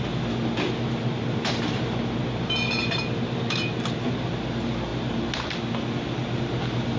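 Glass beer bottles clinking and ringing briefly, a bit past two and a half seconds in, as one is taken from a cooler shelf, with a few sharp clicks around it. Under it runs a steady low hum of store refrigeration.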